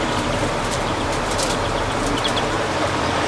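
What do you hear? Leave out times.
Outdoor ambience: a steady low rumble with small birds chirping again and again, and a few faint clicks.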